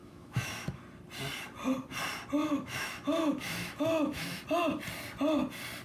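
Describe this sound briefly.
A woman's acted huffing and puffing, the big bad wolf blowing at a house.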